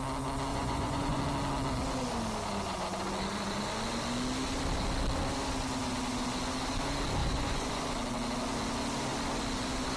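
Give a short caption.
Home-built drone's motors and propellers buzzing steadily, with a thin high whine above.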